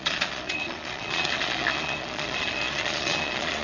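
Excavator demolishing a building: a steady engine hum under dense crunching and clattering of debris, with sharp cracks. A short high tone repeats at intervals of about half a second throughout.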